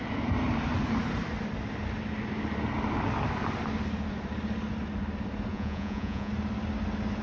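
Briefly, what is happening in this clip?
Fire truck's diesel engine running loudly with a steady low hum as the truck pulls out of the station bay.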